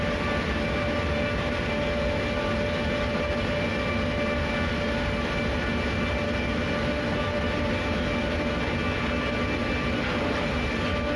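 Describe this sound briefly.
11 kW timber-package trimming station's travelling saw unit running with a steady whine over rough noise as it cuts down through a stationary stack of boards.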